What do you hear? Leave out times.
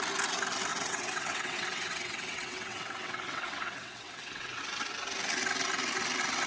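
Battery-operated Santa Fe toy train locomotive running around its track, its motor and gears making a loud, steady mechanical whir.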